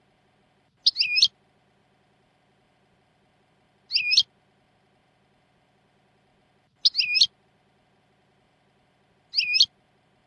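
European goldfinch call from a Jordanian-dialect goldfinch tutoring tape: a short sweeping call, each under half a second, repeated four times about every three seconds with silence between.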